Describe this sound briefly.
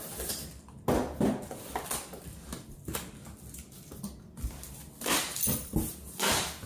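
Cardboard shipping box being opened and handled by hand.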